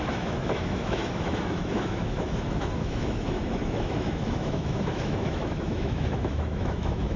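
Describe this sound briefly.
Freight train of container flatcars and tank cars rolling past close by: a steady, loud rumble and clatter of steel wheels on the rails.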